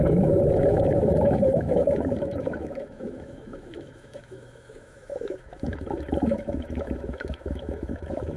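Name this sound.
diver breathing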